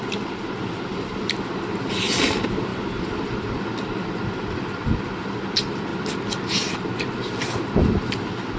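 Steel fork and spoon clicking and scraping against a plate of noodles: a few sharp clinks and a longer scrape about two and a half seconds in, over steady low background noise.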